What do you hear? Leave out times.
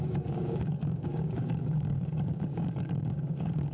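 Steady riding noise from a moving electric bike: wind rushing over the handlebar camera's microphone, with tyre rumble, holding an even level throughout.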